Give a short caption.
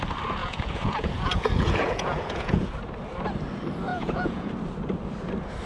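Water slapping and splashing against a kayak hull, with wind on the microphone and irregular knocks.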